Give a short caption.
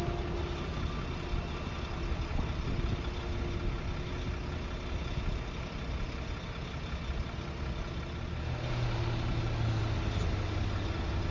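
Heavy diesel engines of a Mack Granite dump truck and a CAT 262C skid steer running during loading of milled asphalt.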